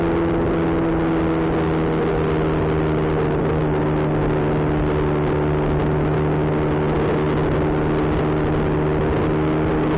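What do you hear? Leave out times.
Lambretta two-stroke scooter engine running on the road, with wind noise on the microphone.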